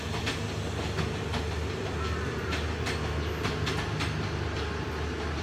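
Passenger train rolling along the track, its wheels clicking irregularly over rail joints over a steady low rumble.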